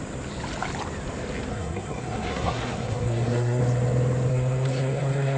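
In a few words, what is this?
boat engine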